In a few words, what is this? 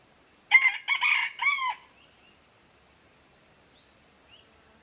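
rooster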